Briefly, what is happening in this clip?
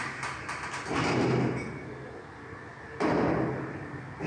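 Doors of a 1968 passenger lift with a hinged landing door, heard at the landing: light clicking, a short swelling rumble.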